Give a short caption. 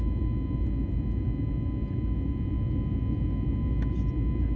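Airbus A320 jet engines heard inside the cabin from a seat beside the engine during the climb after takeoff: a loud, steady low roar with a steady high whine on top.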